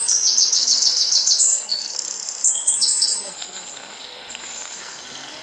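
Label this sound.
bird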